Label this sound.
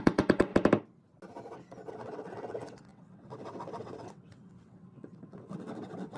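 hand saw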